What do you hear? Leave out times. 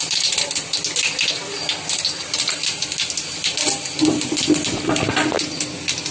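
Mustard seeds, chana dal and urad dal frying in hot oil in a kadai.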